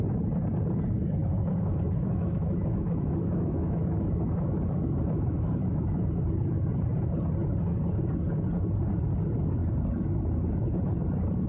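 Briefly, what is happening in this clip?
Jet airliner's engines and rushing air heard inside the cabin during the climb after takeoff: a loud, steady, deep drone.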